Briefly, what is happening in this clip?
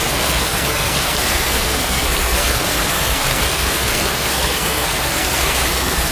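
Heavy rain falling steadily: a constant, even hiss with no breaks or single drops standing out.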